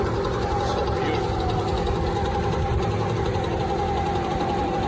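An engine running steadily in the background, a constant even hum with a faint held tone.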